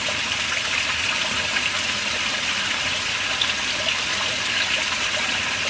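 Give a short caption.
Steady running water in a hatchery rearing tank, an even flowing trickle that does not change.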